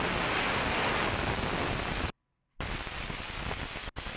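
Aluminium pressure cooker whistling: a loud, steady hiss of steam escaping from the weight, which shows the cooker has reached pressure. The hiss cuts off abruptly for about half a second a little over two seconds in, and drops out again for a moment near the end.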